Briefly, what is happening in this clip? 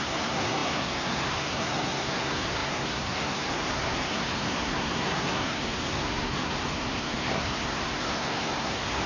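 Waterfall pouring down a steep rock face: a loud, steady rush of falling water splashing onto the rocks.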